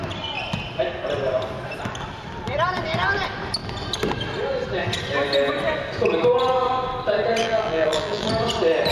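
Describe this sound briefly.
A basketball being dribbled and bounced on a wooden gym floor during a game, with players' and onlookers' voices over it, echoing in the large hall.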